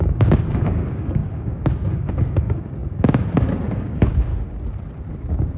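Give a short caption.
Aerial firework shells bursting in an irregular string of sharp bangs.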